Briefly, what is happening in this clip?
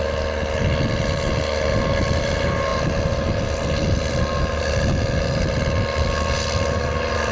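Case IH Puma 180 CVT tractor's six-cylinder diesel engine running steadily under load as it pulls a five-furrow reversible mouldboard plough through the soil.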